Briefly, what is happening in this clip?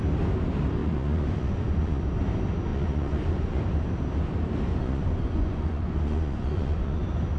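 Inside a New York City subway car: the train's steady low rumble and hum, with a faint high whine over it. A few brief sharp clacks come through.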